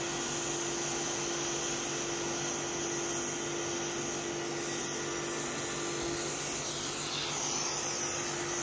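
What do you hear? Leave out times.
Oxy-fuel gas cutting torch hissing steadily as it cuts holes through a thick steel plate.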